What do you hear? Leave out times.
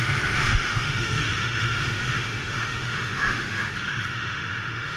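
Ski-Doo MXZ two-stroke snowmobile engine running under way, its pitch rising and falling again and again as the throttle is worked along the trail. A few sharp knocks stand out.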